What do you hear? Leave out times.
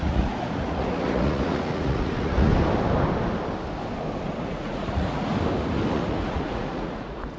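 Small Lake Michigan waves washing onto a sand-and-pebble beach, with wind gusting unevenly on the microphone.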